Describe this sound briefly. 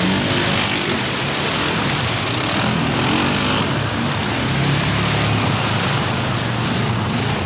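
Several quad bike engines running and revving, their pitch rising and falling, as the ATVs wade through a fast-flowing river, over the rush of water.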